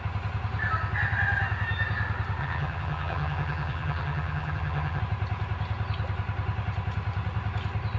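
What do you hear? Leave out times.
Diesel engine of a rice-field irrigation pump running steadily, with an even, fast chugging pulse.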